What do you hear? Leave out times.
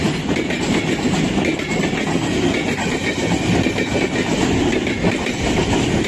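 Freight train of tank wagons and covered goods wagons rolling past, its wheels clattering over the rail joints.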